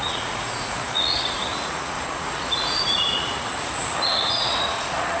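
Birds giving short, high chirps every second or so over a steady hiss of outdoor background noise.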